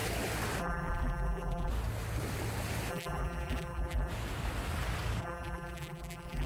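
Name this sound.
wind and surf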